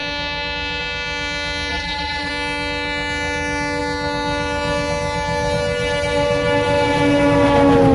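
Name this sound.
train horn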